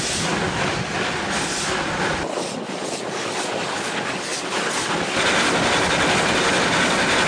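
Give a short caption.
Steam locomotive 25-026 of Slovenian Railways running, heard from on top of the engine: a dense noise of running gear and wheels rattling on the track. The sound changes abruptly several times.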